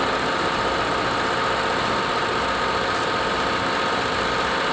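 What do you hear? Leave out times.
Engine of a bucket truck (aerial lift) idling steadily, with an even low throb.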